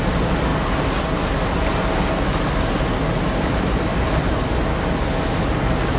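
Gusty wind buffeting the camera microphone: a loud, steady rush with heavy low rumble, with a faint steady hum underneath.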